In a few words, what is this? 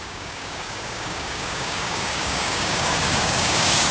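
waves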